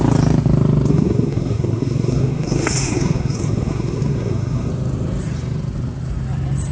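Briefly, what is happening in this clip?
Steady low drone of a Timor sedan's engine and tyres heard from inside the cabin while it drives slowly in traffic.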